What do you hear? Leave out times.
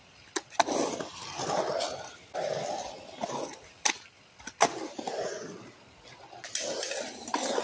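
Skateboard wheels rolling over concrete in stretches, with several sharp clacks of the board hitting the ground.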